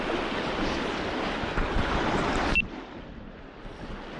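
Steady rush of river water, which breaks off sharply with a click nearly three seconds in and goes on more quietly.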